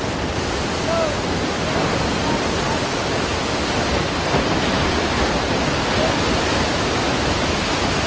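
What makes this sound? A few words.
ocean surf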